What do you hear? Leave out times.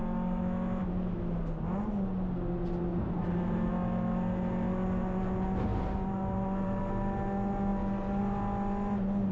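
Race car engine heard from inside the cabin while lapping on track, running hard with a steady note.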